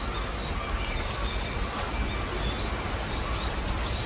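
Outdoor ambience: small birds chirping, with short high calls repeating every second or so over a low steady rumble.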